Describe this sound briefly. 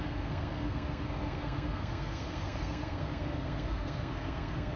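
Steady rush of air with a low hum from a car paint spray booth's ventilation and spray equipment during clear-coat spraying.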